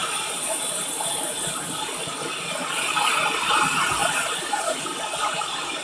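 Atten ST862D hot air rework station blowing a steady hiss of hot air from its nozzle onto a circuit board to melt the solder under a small capacitor.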